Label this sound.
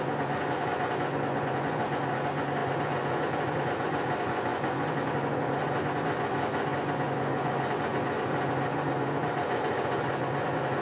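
snowmobile engine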